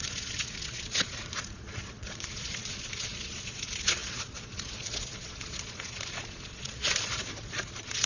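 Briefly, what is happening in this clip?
Foam-bead slime (floam) being squeezed and kneaded by hand: a quiet, crunchy crackling of the tiny beads, coming in irregular clusters of sharp crackles.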